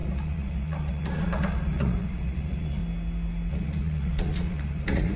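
Scattered small metallic clicks, about half a dozen at uneven intervals and the loudest near the end, as an Allen key works a bolt fastening a milling spindle attachment onto a desktop CNC lathe. A steady low hum runs underneath.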